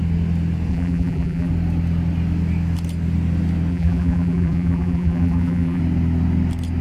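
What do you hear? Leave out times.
Outboard engines of an RNLI inshore lifeboat running steadily at speed, a constant low drone, over the wash of small surf breaking on the beach.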